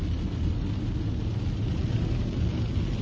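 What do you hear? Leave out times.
Heavy rain beating on a car and floodwater spraying up from its wheels as it drives through a flooded street, heard from inside the cabin as a steady, loud rushing with a deep rumble.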